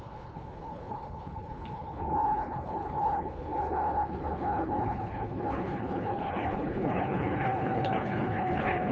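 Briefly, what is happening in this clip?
A passing aircraft's engine drone.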